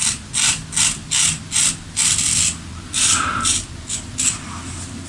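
GEM 1912 single-edge safety razor scraping stubble through lather in short, quick strokes, about two to three a second: a faint, scratchy rasp, noisy like a lawnmower.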